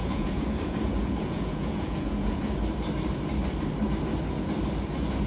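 A steady low rumble of background noise, with faint rustles of trading cards being slid apart by hand.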